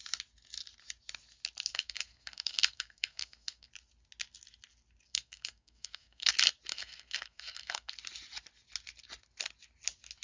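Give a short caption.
Plastic wrapper of a Topps Heritage baseball card pack being handled and torn open.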